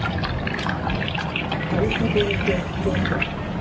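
Handfuls of wet, fermented coffee beans in parchment being scooped out of a fermentation tank. Water drips and trickles back into the tank, and the beans make small gritty clicks as they rub together in the hands.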